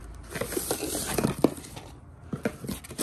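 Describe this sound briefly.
Cardboard packaging rustling, scraping and knocking as a tightly jammed boxed diecast car is worked out of a shipping box, with many short irregular clicks and crinkles.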